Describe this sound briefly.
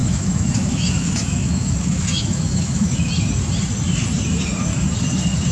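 Outdoor ambience: a steady low rumble with faint, scattered high chirps and ticks.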